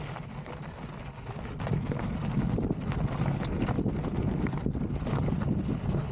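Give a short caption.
Wind buffeting the microphone over the crunch of a Polygon Siskiu mountain bike's knobby tyres rolling on rocky gravel.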